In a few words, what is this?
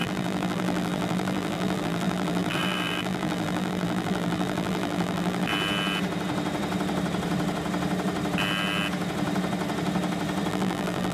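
packing machine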